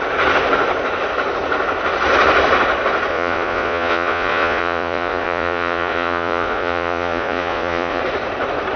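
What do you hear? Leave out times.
Narrow-gauge steam train running past: the locomotive and its carriages make a steady rumble and clatter on the rails.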